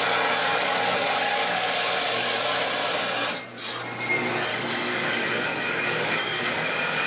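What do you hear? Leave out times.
Vertical metal-cutting bandsaw cutting through a flat bar of spring steel: steady saw noise over a low motor hum.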